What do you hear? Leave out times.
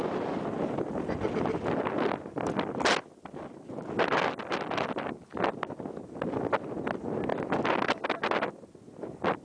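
Strong dust-storm wind buffeting the microphone.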